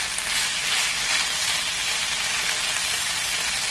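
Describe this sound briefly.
Ground beef, onion and tomato sizzling in a frying pan while a spatula stirs and scrapes it.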